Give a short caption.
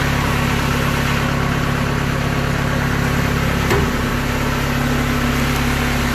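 Kubota DC70 combine harvester running steadily on its test run, a dense, even machine drone from its engine and threshing drives.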